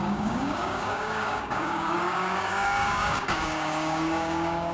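Car's engine at full throttle on a drag strip run, its pitch climbing steeply over the first second and a half, then dropping sharply once about three and a half seconds in and holding steady.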